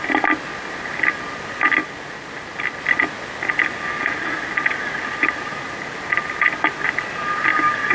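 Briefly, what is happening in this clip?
Sped-up room sound of mural painting: irregular quick clicks and taps from the painter handling brushes and paint, over a faint, wavering high-pitched hum.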